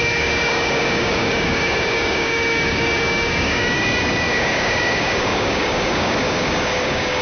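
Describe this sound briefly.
CopterX 500 electric RC helicopter flying.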